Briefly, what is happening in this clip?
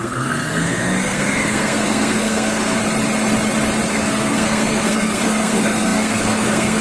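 Hanabishi stand mixer with a wire whisk: a couple of knocks as it is set up.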